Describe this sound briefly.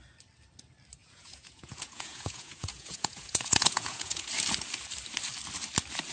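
Dry leaves and twigs crackling and snapping as someone pushes through dense undergrowth.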